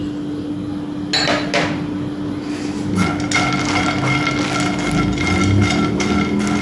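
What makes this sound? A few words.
spatula stirring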